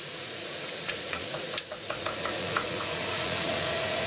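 Wooden spatula stirring sour cream and toasted flour in a frying pan, a run of short scrapes and clicks against the pan over a steady background hiss. A thin steady tone comes in about three seconds in.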